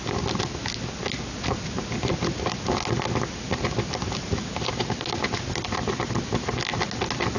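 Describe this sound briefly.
Dwarf hamster gnawing a shelled peanut: a quick, irregular run of small crunchy clicks in bursts, with short pauses between them.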